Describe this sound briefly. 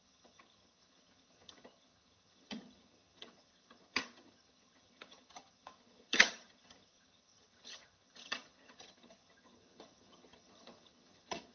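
Scattered plastic clicks and knocks from the printer's front panel and paper tray being handled and opened.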